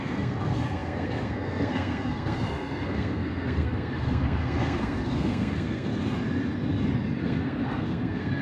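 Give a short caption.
Intermodal freight cars of a BNSF double-stack train passing at speed: a steady rumble and rattle of steel wheels on the rails, with faint, thin, high squeal tones now and then.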